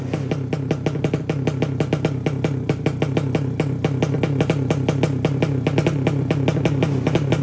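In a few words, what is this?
motorcycle engine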